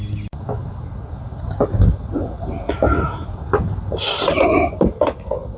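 Scattered handling noises: clicks and knocks, with a short scuffing rustle about three and a half seconds in, as a leather welding glove is pulled on and the MIG welding gun is picked up.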